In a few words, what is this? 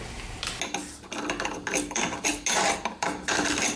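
drill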